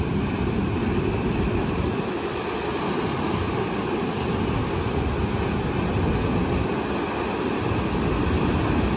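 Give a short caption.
Rough sea surf breaking and washing up a sand beach.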